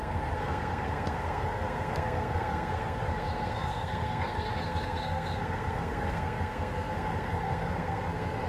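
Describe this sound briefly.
GM G22 diesel-electric locomotive's EMD twelve-cylinder two-stroke engine running steadily at low power, a low pulsing throb with a steady high tone over it.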